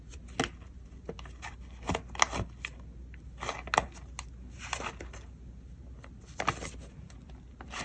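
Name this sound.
paper rustling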